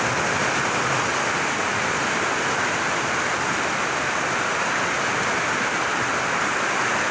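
River rapids rushing around an inflatable raft: a dense, steady white-water noise with no breaks.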